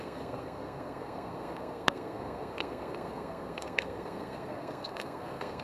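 A pickup truck's engine running steadily just outside, heard as an even low rumble, with a few light, sharp clicks over it.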